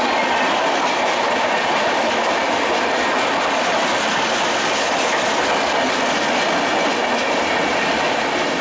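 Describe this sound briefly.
Express train's coaches passing close at speed, a steady loud rumble and clatter of wheels on the rails.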